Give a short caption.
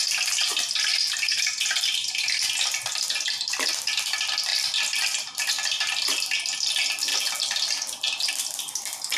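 A steady high hiss, with faint scattered taps and rustles as squid rings are pressed into breadcrumbs and flour on steel plates.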